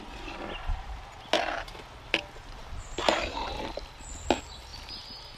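Spatula stirring chopped coriander into spiced curd in a large pan, scraping and knocking against the pan in four sharp clacks spread over a few seconds.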